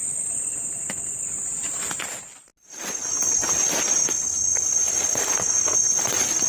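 Forest insects droning steadily at a high pitch. The sound drops out briefly about two and a half seconds in, then footsteps through leaf litter and rustling undergrowth join the insect drone.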